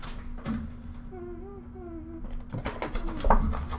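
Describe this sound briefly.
Foil trading-card pack wrappers being crinkled and torn open, with cards and packaging handled in irregular crackling bursts and small clicks. A steady low hum runs underneath.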